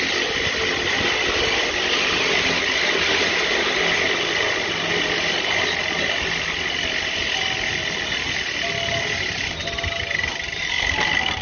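Steady urban street ambience: a low, continuous rumble of motor-vehicle engines with a steady high-pitched tone running through it.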